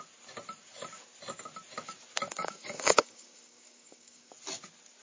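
Small metal clicks, taps and scrapes as a steel arbor shaft is worked into a motorcycle Evo engine flywheel on a workbench, with a cluster of sharper knocks a little after two seconds in.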